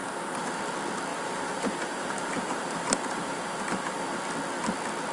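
Scattered faint clicks of computer keys as numbers are typed into a spreadsheet, over a steady hiss.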